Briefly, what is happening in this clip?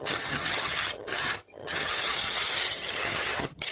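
Turning tool cutting a spinning jackfruit-wood blank on a lathe: a continuous scraping rasp, broken by several brief dropouts.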